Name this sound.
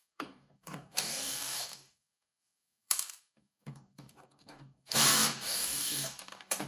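electric screwdriver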